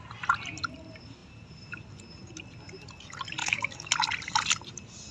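Bath water in a plastic basin splashing and dripping as a hand scoops it up and lets it run over a baby monkey's head. A few small splashes at the start, a quieter stretch, then a cluster of splashing and drips about three seconds in.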